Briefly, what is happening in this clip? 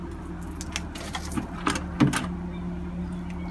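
Bundle of dry aerial roots being gripped and worked by hand: scattered clicks, knocks and rustles as the stiff stems tap and rub together.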